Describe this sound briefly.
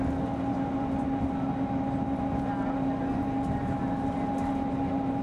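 Interior running noise of a Mercedes-Benz OC500LE city bus.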